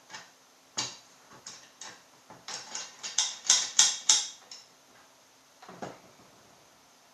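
Sharp metal clicks of a Ruger Mini-14 rifle's bolt being worked by hand into the receiver: a single click about half a second in, then a quick run of about eight clicks, the loudest near the middle, and a duller knock near the end.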